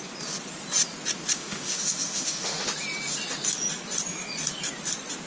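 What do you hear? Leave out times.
Fast, steady scratchy rubbing on the brass end fitting of an old boxwood folding rule as it is hand-polished.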